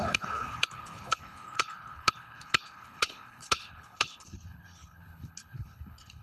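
A wooden baton striking the spine of a Mora Garberg carbon-steel knife to split a stick on a stump: a steady run of sharp wooden knocks, about two a second, stopping about four seconds in.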